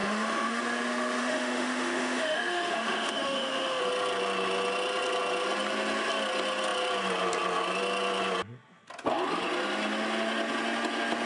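SamBaere SB-500 electric meat grinder's motor running steadily as raw chicken with soft bones is pushed through the auger, its pitch sagging under load. It cuts out very briefly just after the start and for about half a second around eight and a half seconds in, each time spinning back up to speed.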